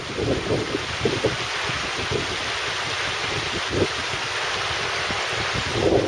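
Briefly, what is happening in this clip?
Shallow river rushing steadily over flat rock shelves.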